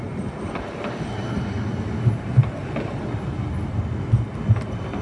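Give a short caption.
CAF Urbos 100 tram passing close by on grass-covered track, its low rumble building as it nears and peaking as it goes past. A few sharp knocks, some in pairs, sound from the wheels as it passes, over a faint steady high whine.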